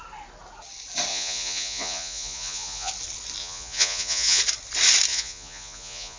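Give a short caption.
Steaks sizzling on a grill grate, with several louder crackling bursts as tongs lift the meat off.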